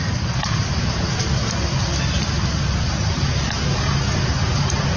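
Outdoor ambience: a steady low rumble under a continuous high-pitched insect whine, with four sharp clicks spread through it.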